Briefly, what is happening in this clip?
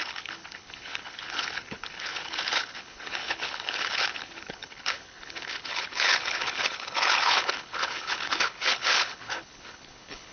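Thin clear plastic bags around phone cases crinkling and rustling as they are handled and pulled open, in irregular bursts.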